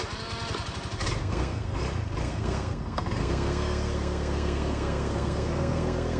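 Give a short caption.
Street ambience with scattered clicks and knocks of a scooter being handled.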